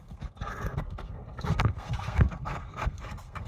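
Irregular knocks and clatter over a rumble of handling noise on the phone's microphone.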